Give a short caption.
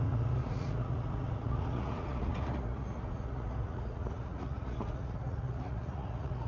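Yamaha R3 sport motorcycle's engine running steadily while it is ridden at low speed on a rough road, with wind and road noise on the rider's camera mic.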